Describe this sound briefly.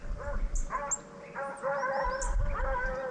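Hunting dogs baying faintly in the distance.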